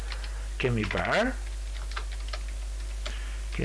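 Typing on a computer keyboard: a run of light, quick keystrokes as a line of text is entered, over a steady low hum.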